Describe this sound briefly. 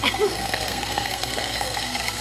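Pork sizzling on a grill pan over a portable gas stove as it is turned with tongs, a steady hiss under faint restaurant chatter.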